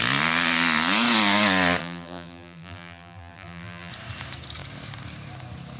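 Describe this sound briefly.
Enduro dirt bike engines revving hard, in several surges of rising pitch that each drop away sharply as the throttle shuts or the gear changes.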